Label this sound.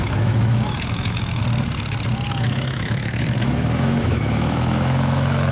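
car engine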